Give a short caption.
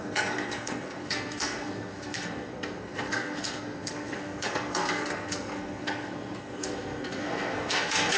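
Bolts being tightened on a conveyor's aluminium frame and steel leg bracket.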